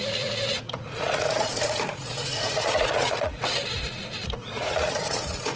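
Small electric motor and plastic gearbox of a toy RC pickup truck whirring: a steady whine at first, then in short bursts that start and stop. From about two and a half seconds in there is also a regular low thudding, two to three a second.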